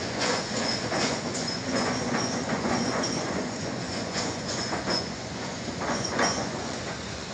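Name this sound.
bridge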